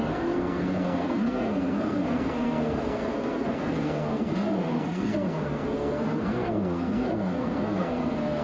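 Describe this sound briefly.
Kawasaki 550 stand-up jet ski's two-stroke engine running under throttle, its note rising and falling again and again as the ski skims and turns, with water spray rushing along the hull.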